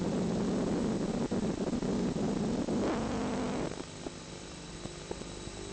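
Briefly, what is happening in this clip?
Playback noise from a VHS tape between recordings: a steady hiss and hum with a thin high-pitched whine.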